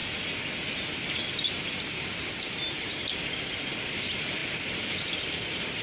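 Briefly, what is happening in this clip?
Outdoor bush ambience: a steady, high-pitched insect drone runs throughout, with scattered short bird chirps over it.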